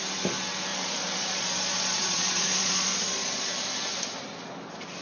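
Electric motor and rotor of a small helicopter test-bed rig running, a steady hum under a loud rushing of air, which falls away about four seconds in. A single knock near the end.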